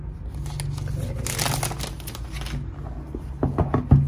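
Clear plastic shrink-wrap crinkling as it is handled and pushed aside, then a few light knocks and clicks as the cardboard phone box is handled, about three and a half seconds in.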